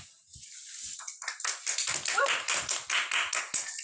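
A quick, irregular run of sharp taps and knocks, several a second, starting about one and a half seconds in and continuing to the end.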